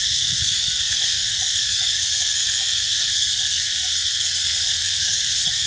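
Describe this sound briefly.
A steady, high-pitched insect chorus of cicadas or crickets buzzing without a break, over a low rumble.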